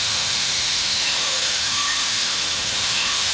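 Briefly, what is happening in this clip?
Santa Fe 3751, a 1927 Baldwin 4-8-4 steam locomotive, starting its train.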